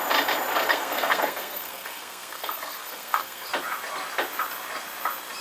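Clarke CL500M mini lathe running with a fast, even clatter of about five clicks a second, which dies away about one and a half seconds in. A few faint, scattered clicks follow.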